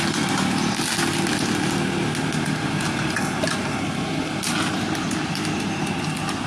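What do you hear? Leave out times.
Steady low drone of distant motor traffic.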